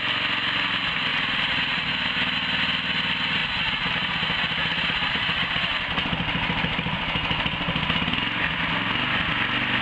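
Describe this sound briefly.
Homemade outboard motor's air-cooled four-stroke vertical-shaft Briggs & Stratton engine running steadily.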